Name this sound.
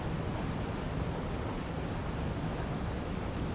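stream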